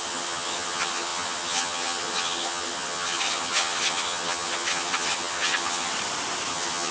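Steady rush of river water from a nearby waterfall, with scattered small clicks and rustles as fish are picked from a nylon cast net and pushed into a mesh bag.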